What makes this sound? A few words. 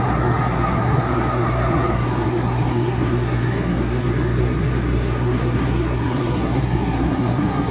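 excavator engine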